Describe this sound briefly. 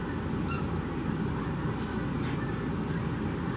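Steady whooshing background noise, like a fan or ventilation running.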